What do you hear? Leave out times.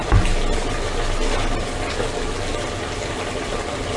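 Pot of chicken drumsticks boiling hard in water and marinade, a steady bubbling hiss.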